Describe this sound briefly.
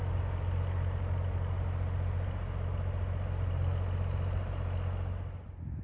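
A motor vehicle's engine drones steadily with road noise.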